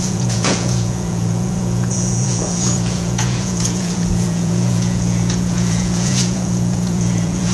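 A steady low machine hum, like a running household appliance or fan, with a few soft knocks and rustles of handling.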